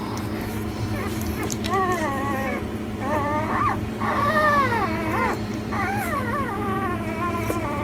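Three-day-old Rhodesian Ridgeback puppies whimpering in a run of high, rising and falling cries, loudest about halfway through, over a steady low hum.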